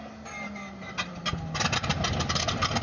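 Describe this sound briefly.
A Boeing Stearman biplane's radial engine running just after start-up.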